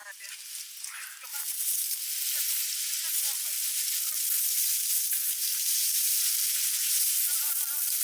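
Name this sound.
dry foliage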